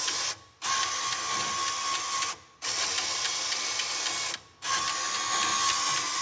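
Motorised coin hopper of a Standard Change-Makers bill changer running in four bursts of about two seconds, each broken by a brief stop, with a thin steady whine in some runs. It is trying to pay out, but the change maker is not working properly.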